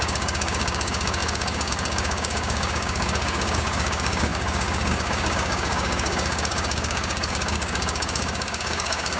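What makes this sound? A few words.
car engine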